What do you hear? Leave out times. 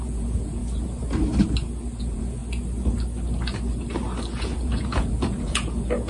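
A person chewing a bite of a chocolate-coated peanut butter snack cake.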